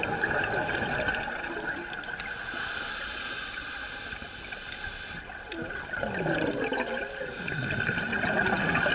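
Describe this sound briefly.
Scuba diver breathing through a regulator underwater: three long bursts of exhaled bubbles gurgling past the microphone, with quieter pauses between them.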